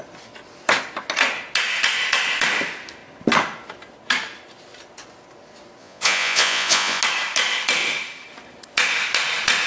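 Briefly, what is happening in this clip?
Hammer tapping a wooden block held against the corner of an aluminium sliding screen door frame, driving the rails onto new corner inserts. A few scattered taps.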